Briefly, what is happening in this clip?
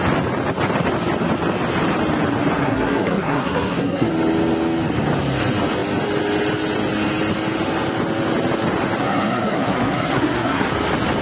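Yamaha RX-King 2007's two-stroke single-cylinder engine under way, fitted with its stock catalytic muffler. Its pitch falls and rises with throttle and gear changes. Wind buffets the microphone.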